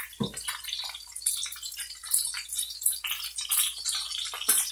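Pork butt searing in a hot braising pan: the fat sizzling with dense, irregular crackles and pops.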